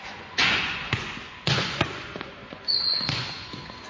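A volleyball being kicked and bouncing on a hardwood gym floor, about six sharp smacks that echo in the large hall. A thin high squeak lasts about a second around three seconds in.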